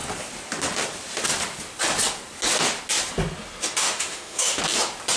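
Handling noise as a homemade electric bass built from a metal ammo case is picked up and moved: a string of irregular knocks, rustles and light clatters, with the loudest knock near the end. No notes are played.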